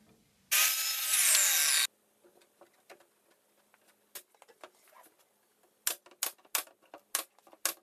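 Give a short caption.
Woodworking shop sounds in quick succession.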